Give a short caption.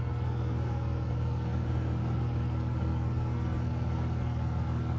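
Cessna light aircraft's piston engine and propeller running steadily in flight, heard from inside the cabin.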